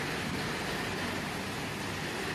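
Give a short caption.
Steady outdoor background noise: an even hiss with a faint low hum underneath and no distinct events.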